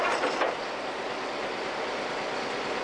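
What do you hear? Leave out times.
John Deere 410 backhoe's engine running steadily while its hydraulics move the boom and bucket, with a few short metal knocks along the way.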